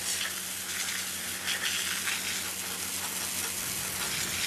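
Garden hose nozzle spraying a jet of water onto a crusted fishing rod and reel: a steady hiss of spray spattering on the rod and deck.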